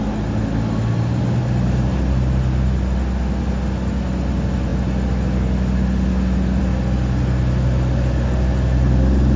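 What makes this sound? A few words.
diesel train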